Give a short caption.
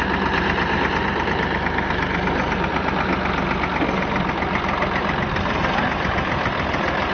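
Farm tractor's diesel engine running steadily at idle, with a fast, even firing beat.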